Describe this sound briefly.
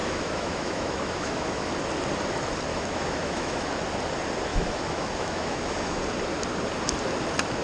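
Fast-flowing river rushing steadily, running high and dark after heavy rain.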